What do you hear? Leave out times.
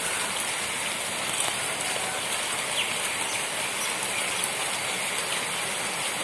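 Steady rain falling on garden foliage and bare soil, an even hiss of drops on leaves. Three short falling whistles sound over it.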